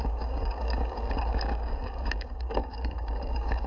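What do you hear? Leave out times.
Steady wind rumble on a moving mountain bike's action-camera microphone, with scattered sharp clicks and rattles as the bike runs over a rough dirt and grass trail.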